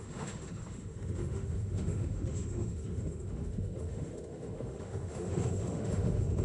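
Utility vehicle (RTV) coasting down a rough dirt track with its engine switched off: a rumble and rattle of tyres, suspension and body. It grows louder near the end.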